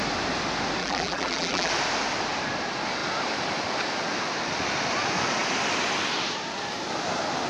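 Ocean surf breaking close to shore, with foam washing up the sand in a steady rush that dips briefly near the end.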